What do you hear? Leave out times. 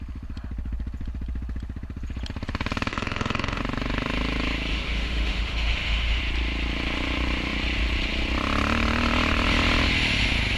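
Yamaha XT660R's single-cylinder four-stroke engine running under way, with wind noise over the microphone.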